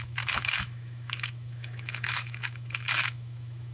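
A 3x3 Rubik's cube being turned by hand: quick plastic clicking and rattling of layer turns in several short bursts, over a steady low hum.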